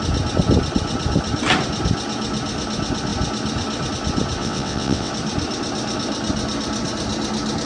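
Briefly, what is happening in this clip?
Meitetsu 5600 series electric train coming to a stop at a station platform.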